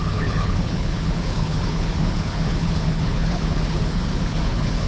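Wind on the microphone and rushing sea water aboard a large ferry under way, over a steady low hum from the ship.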